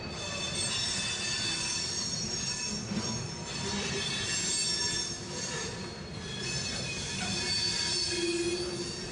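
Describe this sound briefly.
Freight train of steel hopper cars rolling past.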